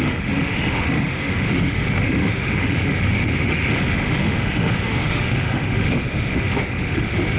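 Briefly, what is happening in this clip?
Canadian Pacific freight train's covered hopper cars rolling past, loud and steady, with the steel wheels clicking over the rail joints.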